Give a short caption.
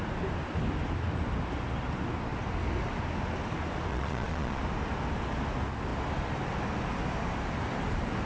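Steady road traffic noise from a busy city road: engines and tyres of passing buses and cars.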